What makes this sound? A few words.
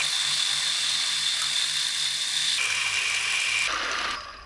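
power tool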